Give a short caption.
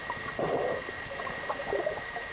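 Underwater sound picked up by a compact camera.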